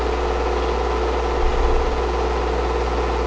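Film projector running with a steady mechanical hum and low drone.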